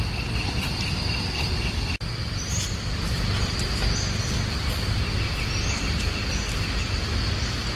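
Outdoor ambience of insects droning steadily at a high pitch, with a lower insect trill joining twice for a couple of seconds, over a low background rumble. The sound cuts out for an instant about one and a half seconds in.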